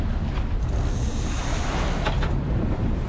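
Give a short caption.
Wind buffeting the microphone over the steady low drone of a sportfishing boat's engines and the rush of its wake and waves.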